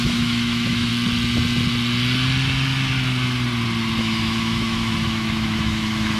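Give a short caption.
Ridge Runner ultralight's engine and propeller running steadily at low taxiing power.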